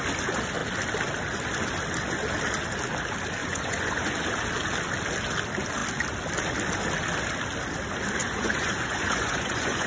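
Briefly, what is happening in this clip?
Fast river current rushing over shallow rapids.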